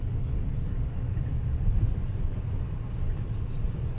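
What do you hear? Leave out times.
Bus engine and road noise heard from inside the moving bus's cabin: a steady low rumble.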